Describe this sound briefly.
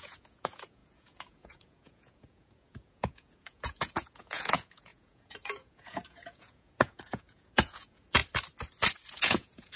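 Hatchet splitting firewood into kindling on a chopping block: irregular sharp chops and cracks, with the wood's fibres tearing as sticks are pried apart and split pieces knocking together, in scattered bursts with short pauses between.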